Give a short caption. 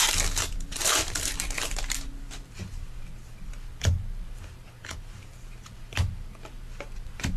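Foil wrappers of Bowman baseball hobby card packs being torn open and crinkled in three bursts.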